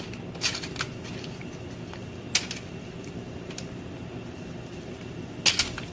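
A handful of short, light scrapes and clicks as a red plastic utensil pushes roasted red onion off a sheet of aluminium foil onto a plate, the loudest near the end, over a faint low room hum.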